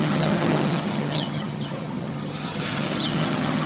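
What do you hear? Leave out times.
Ocean surf washing steadily with wind, and a few short high chirps now and then.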